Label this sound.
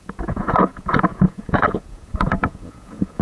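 kayak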